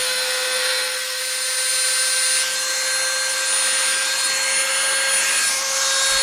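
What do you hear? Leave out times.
Dremel rotary tool running at high speed with a steady high whine, its small bit cutting a hole through a plastic earmuff cup for a headset speaker wire.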